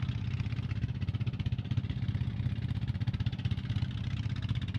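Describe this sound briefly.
A small engine running steadily with a fast, even chugging beat.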